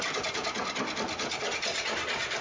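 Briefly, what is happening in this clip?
A hand blade scraping and shaving half-set polyester body filler along the edge of a car's wheel arch: a fast, even rasping scrape. The filler has set but is still soft enough to cut.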